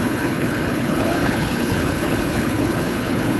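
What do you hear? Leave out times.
Steady, even mechanical drone of a machine shop's background noise, with a faint steady high tone above it.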